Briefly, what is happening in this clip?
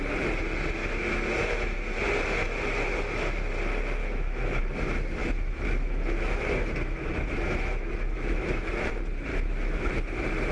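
Street stock race car's engine running hard at speed on a dirt oval, heard from inside the car, a loud steady drone with brief dips now and then.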